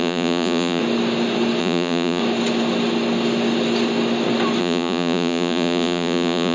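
Steady machine hum: a constant low drone over an even hiss, unchanging throughout. The squirrel's chewing does not stand out from it.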